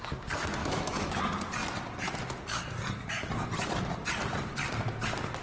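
Irregular footfalls on tiled stone stairs: a French Bulldog in rubber boots climbing, with the person following a step behind.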